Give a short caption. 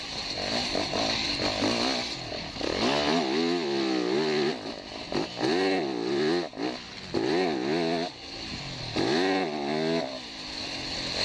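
Dirt bike engine being ridden hard around a motocross track, its pitch rising and falling over and over as the rider works the throttle through the turns.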